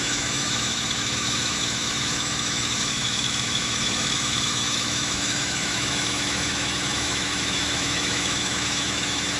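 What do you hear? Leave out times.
Steady drone of a P-51D Mustang's Packard Merlin V-12 engine and propeller in cruising flight, heard from inside the cockpit with the rush of the slipstream.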